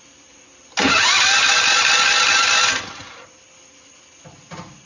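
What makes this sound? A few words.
electric starter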